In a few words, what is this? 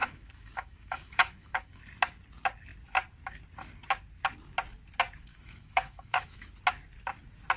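water buffalo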